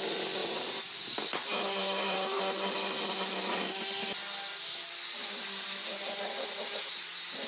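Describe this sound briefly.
Electric power tool running against wood, a steady motor hum under a hissy rubbing noise.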